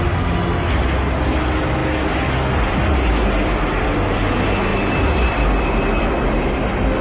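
Jet airliner on its takeoff roll: the engines at takeoff power give a steady rumble and rushing noise, with a faint high whine partway through.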